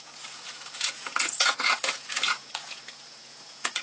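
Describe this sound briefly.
Irregular clicks, taps and light metallic clinks of small parts and tools being handled on a wooden desk: pliers, wooden dowels and metal clips, with small clusters of knocks scattered throughout.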